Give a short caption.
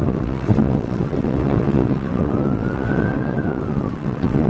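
Qantas Boeing 787-9's jet engines rumbling as it rolls along the runway.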